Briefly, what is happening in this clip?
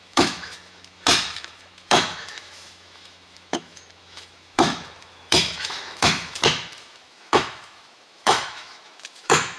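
Axe chopping into the trunk of a standing dead tree to fell it.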